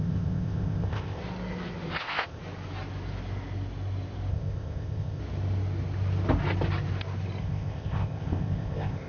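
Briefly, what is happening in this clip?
A steady low rumble with a few sharp knocks and clanks, typical of handling and footsteps while moving about on a steel machine.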